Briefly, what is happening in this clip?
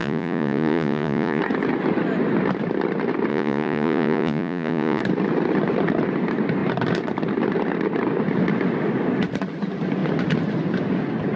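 A fireworks display with many shells bursting at once: a continuous dense rumble of booms, with sharp cracks scattered all through it.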